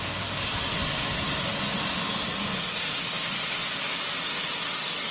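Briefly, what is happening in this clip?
Narrow-gauge steam locomotive hissing steam.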